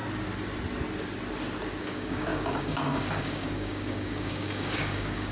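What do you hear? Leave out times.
Scattered sharp clicks and light clinks of flower-arranging work, stems and hand tools handled on the worktable.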